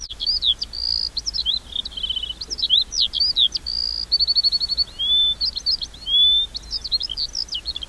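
Small songbirds singing in trees: a busy mix of quick high chirps, short rapid trills and a few longer gliding whistles.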